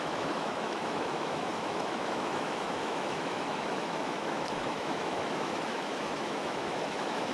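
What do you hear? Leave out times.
Steady rush of a mountain river's flowing water, with no breaks or changes.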